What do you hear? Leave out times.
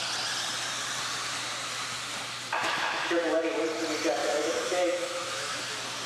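Electric RC off-road buggies with 17.5-turn brushless motors racing on an indoor dirt track, a high motor whine rising and falling as they accelerate and brake.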